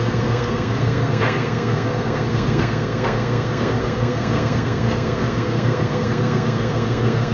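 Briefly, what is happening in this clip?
Steady low drone and rush from a commercial gas stove with a pot of water at a rolling boil. A few short metallic clinks are scattered through it, from steel tongs knocking against the pots.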